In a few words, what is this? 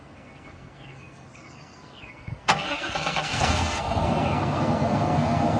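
pickup truck engine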